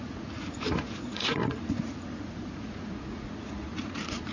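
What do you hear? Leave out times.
Raw green plantains being broken off their bunch and set down on a steel plate: sharp clinks and knocks at irregular intervals, over a steady low hum.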